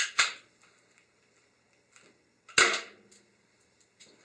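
Spring-powered Crosman Stinger 311 airsoft pistol: two quick sharp clacks just after the start, then one louder shot just under three seconds in, the BB punching through a cardboard box.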